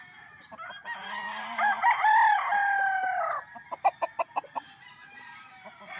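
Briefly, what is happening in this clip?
Gamefowl roosters crowing one after another, about seven crows, some of them overlapping.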